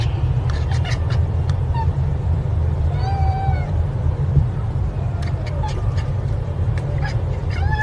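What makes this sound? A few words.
cat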